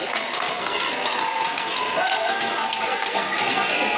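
Several voices at once from a crowd, overlapping and unclear, with scattered sharp claps or knocks.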